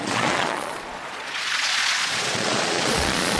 Plage Cap Mala, Cap D'Ail, France - close waves & pebbles
Sitting on a rock in front of the sea, you can hear the waves fizzing and then trickling through the pebbles as they recede.
Cap-d'Ail, France